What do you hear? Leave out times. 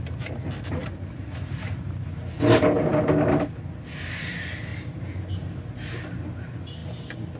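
Scattered clicks and knocks of hands handling an opened Epson LX-300+ dot matrix printer's print head carriage and rail while it is wiped clean, over a low steady hum.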